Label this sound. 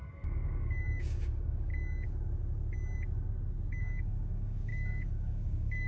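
reverse beeper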